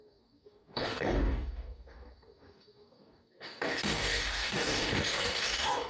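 A barbell snatch: about half a second in, a sudden heavy thud and clank as the lifter's feet stamp down and the bar is caught overhead. From about three and a half seconds in, the loaded barbell is dropped to the floor, its rubber bumper plates hitting, bouncing and rattling for about two seconds.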